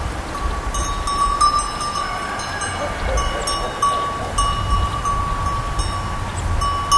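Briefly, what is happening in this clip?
Sheep bells clinking irregularly as the sheep graze and move, each small bell struck again and again with a ringing tone.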